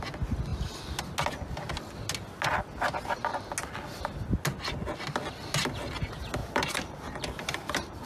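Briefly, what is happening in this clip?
Irregular clicks and taps as rubber edge trim is pressed by hand onto the metal fins of a roof-mounted light bar.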